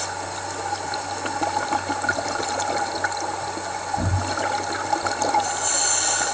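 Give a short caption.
Underwater sound of scuba diving.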